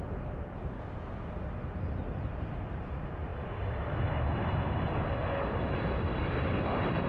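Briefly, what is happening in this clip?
Boeing 777-200F freighter's GE90 turbofan engines on landing.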